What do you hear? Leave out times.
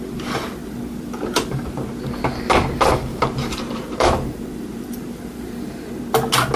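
Scattered clicks and knocks of plastic and a screwdriver being handled while the Cisco 7960 IP phone's housing and stand are put back together.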